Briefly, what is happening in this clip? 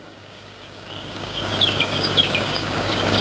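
Outdoor ambience of many birds chirping over a steady rushing noise.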